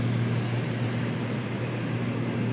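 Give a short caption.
Cabin drone of a Piper Seneca III's twin propeller engines in cruise on approach, a steady low hum with a slow, regular throbbing beat, the sign of the two engines turning at slightly different speeds.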